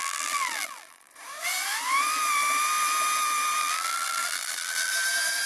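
Corded electric drill running and drilling into a plywood saw handle. Its whine falls in pitch and cuts out just under a second in, starts again about half a second later, then rises slowly in pitch as it keeps running.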